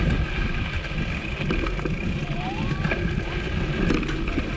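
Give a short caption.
Steady ride noise from a bicycle rolling over a rough path, with a constant hum and a few sharp knocks from bumps.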